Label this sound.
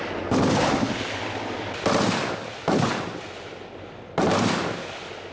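rifle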